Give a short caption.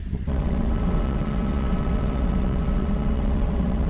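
Kubota compact tractor's diesel engine running steadily, heard from the operator's seat.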